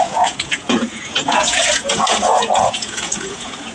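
Water poured from a plastic dipper splashing onto leafy plants in uneven splashes, with one sharp knock about a second in.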